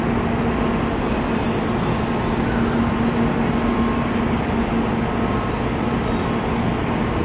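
N700-series Tokaido Shinkansen train standing at the platform, just drawn to a stop: a steady hum from the train's equipment with a low steady tone, and a high hiss that comes and goes twice.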